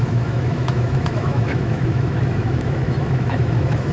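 Wooden spatula stirring prawns and basil in a wok, with scattered knocks of the spatula against the pan over a steady low hum. Near the end a glass lid is put on the wok.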